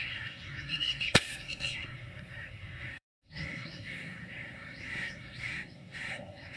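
Crows cawing over and over, with one sharp crack of an air rifle shot about a second in and another right at the end. The sound drops out for a moment in the middle.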